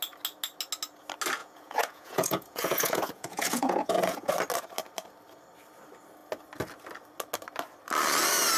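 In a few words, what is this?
power drill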